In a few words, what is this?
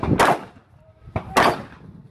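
pistol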